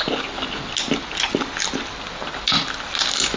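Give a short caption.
Close-miked mukbang eating: a man chewing and biting sauce-soaked bread and steak, with a steady stream of short wet mouth clicks and smacks.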